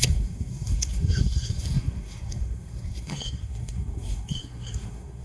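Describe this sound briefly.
Birds calling in short, hooked chirps, many of them in pairs, over a low rumble of wind on the microphone, with a few sharp clicks.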